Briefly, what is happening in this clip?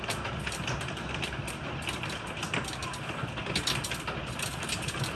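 Heavy rain with hail: a steady rush of downpour with many sharp clicks and taps of hailstones striking the wooden deck and nearby surfaces.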